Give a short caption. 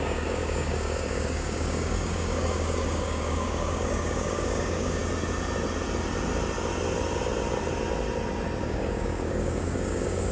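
Irbis Dingo T150 snowmobile's small four-stroke engine running under way, with the track churning through snow.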